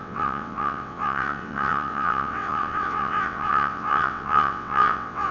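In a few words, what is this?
crow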